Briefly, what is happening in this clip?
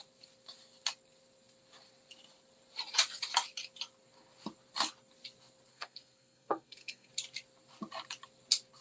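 A small cardstock box being handled and worked with a pointed tool: scattered paper rustles, light taps and small clicks as the backing is picked off its adhesive tabs. A faint steady hum lies underneath.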